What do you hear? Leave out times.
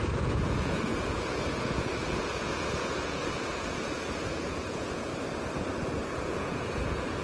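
Ocean surf washing onto a sandy beach: a steady wash of noise.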